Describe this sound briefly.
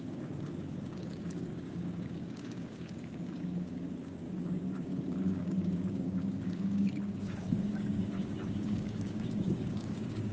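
Mallard ducks feeding in shallow, duckweed-covered water.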